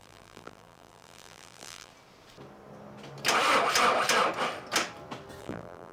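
Volkswagen car engine being started on its old, run-down battery: a short crank about two and a half seconds in, then the engine fires with a loud burst lasting about a second and a half and settles down.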